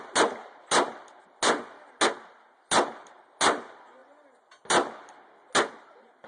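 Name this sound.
pistol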